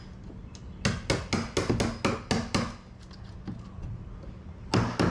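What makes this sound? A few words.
hammer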